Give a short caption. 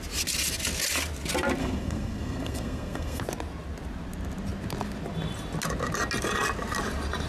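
Scattered clinks and knocks of a metal food tin and dishes being handled, some ringing briefly, over a steady low rumble.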